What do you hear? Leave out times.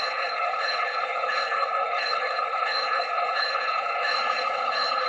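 An HO scale Atlas ALP-45DP model locomotive's onboard sound, heard through its small speaker.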